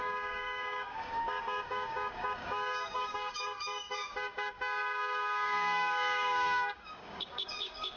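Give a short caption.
Many car horns honking over and over from a slow procession of passing cars, short toots overlapping one another.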